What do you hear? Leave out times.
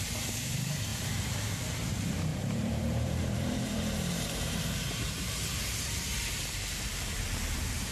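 Rainy city street ambience dominated by traffic: vehicles rumbling past in overlapping waves over a steady hiss of tyres and rain on the wet road.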